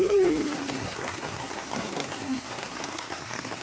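Steady rain pattering, with many fine drop ticks. The loudest sound is a person's single drawn-out vocal sound in the first second, rising and then falling in pitch, followed by faint snatches of voice.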